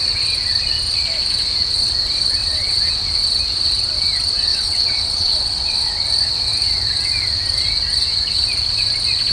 Soundscapes > Nature
orthoptères StLéger Soir
Orhtoptera singing in the evening in a cows' pasture. St-Léger, Bourgogne, France EM272 mics in AB Stereo
crickets, field-recording, night, orthoptera